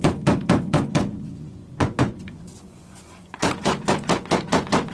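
Homelite XL-series chainsaw oil tank being tapped upside down against a cardboard-covered workbench, to shake a broken-off duckbill valve and its connector out of the bottom of the tank. Quick runs of knocks, about five a second, with a pause and two single knocks in the middle.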